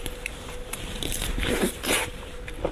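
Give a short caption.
A person chewing and biting food close to a lapel microphone, with many sharp crunches and wet clicks throughout. A faint steady hum sits underneath.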